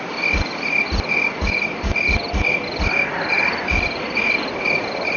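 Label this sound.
cricket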